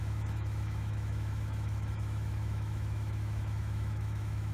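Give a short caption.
Cessna 180 Skywagon's six-cylinder Continental O-470 engine and propeller droning steadily in cruise flight, heard from inside the cockpit.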